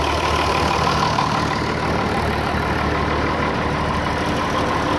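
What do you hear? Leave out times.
Oliver 1850 tractor engine idling steadily.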